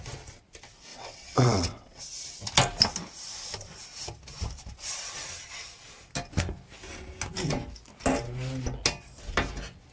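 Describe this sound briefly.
Wooden frame strips being handled and fitted around the edge of a mirror: irregular knocks, taps and rubbing of wood.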